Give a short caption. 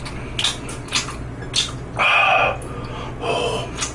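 A person eating Buldak spicy stir-fried noodles with chopsticks.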